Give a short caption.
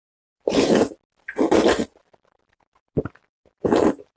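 Noodles in thick starchy broth being slurped.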